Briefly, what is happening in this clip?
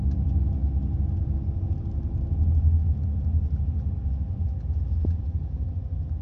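Scania L94IB city bus's engine and ZF Ecomat automatic gearbox heard from inside the passenger cabin while driving.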